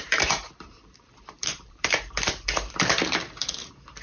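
Tarot cards being handled and dealt: a few sharp clicks and snaps of card stock at first, then after a short pause a quick run of card snaps and light slaps as cards are pulled from the deck and laid on the cloth-covered table.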